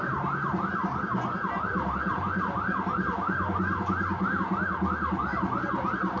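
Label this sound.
siren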